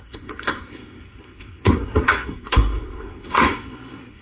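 A handful of separate sharp clicks and knocks from hand handling, about five in four seconds, the loudest near the end.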